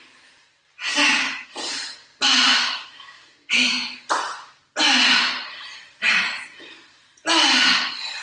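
A woman breathing hard from exertion: short, heavy breaths out about once a second, some with a slight voiced grunt.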